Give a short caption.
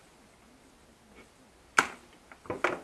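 Clicks and knocks of hand tools and wires being picked up and set down on a wooden workbench while a soldering iron is brought over: a handful of separate taps.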